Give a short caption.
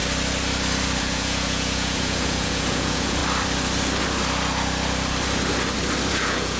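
Gas pressure washer's small engine running steadily.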